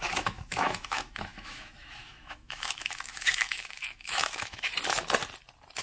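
Foil wrapper of a Topps Big League baseball card pack crinkling and being torn open by hand, a run of crackly rustles that is loudest about three to five seconds in.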